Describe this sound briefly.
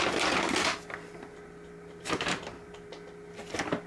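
Heavy brown paper leaf bag crackling and rustling in repeated bursts as a cat paws at, climbs onto and burrows into it, with a steady low hum underneath.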